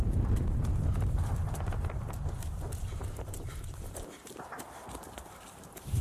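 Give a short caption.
Quick footsteps of someone moving on foot, with a loud low rumble of buffeting on the microphone.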